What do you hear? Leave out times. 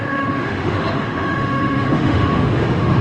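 BNSF double-stack intermodal train's well cars rolling past, wheels clicking over the rail joints.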